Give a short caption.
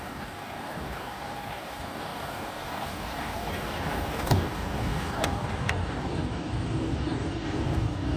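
DAF XF480's PACCAR MX-13 six-cylinder diesel idling with a steady low rumble.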